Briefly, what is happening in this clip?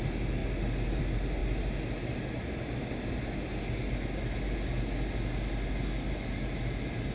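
Steady drone of a Boeing 757-200's engines and rushing airflow heard inside the passenger cabin, a constant low hum and broad noise with no changes.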